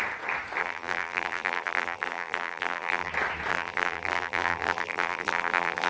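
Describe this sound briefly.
Audience applauding: dense clapping that starts suddenly and holds steady.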